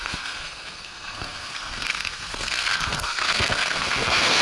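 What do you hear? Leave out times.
Water running down a water slide, a steady hiss.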